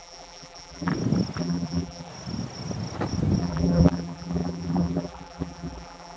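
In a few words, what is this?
insect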